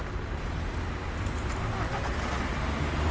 Kidričeva, Nova Gorica, Slovenia - Sound of car's engine
Siting on a bench near the road recording the engine of a car parked nearby.